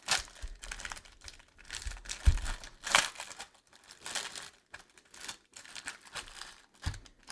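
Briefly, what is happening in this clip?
Clear plastic wrapper of a trading-card pack being torn open and peeled off by hand, with faint, irregular crinkling and crackling.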